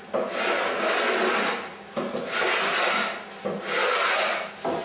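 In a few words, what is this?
block plane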